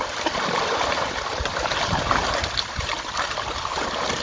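Water splashing and churning as a netful of fish thrash in a fishing net hauled in at the edge of a pond, a steady sloshing with many small crackling splashes.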